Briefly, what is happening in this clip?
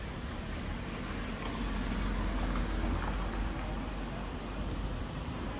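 Street ambience: wind rumbling on the microphone in gusts that come and go, over road traffic noise.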